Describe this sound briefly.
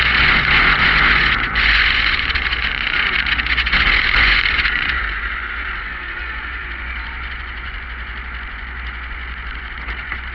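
Motorcycle engines idling in a slow parade column.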